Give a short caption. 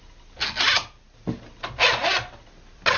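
Steel all-thread rods being pushed through the holes of a stack of blue plastic-cased LiFePO4 cells, making irregular rasping scrapes as the threads rub.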